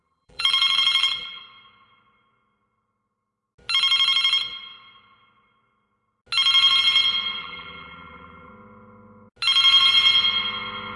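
Telephone bell ringing in separate rings about three seconds apart. There are four rings, each a short rattling trill that fades out, and the last two linger longer.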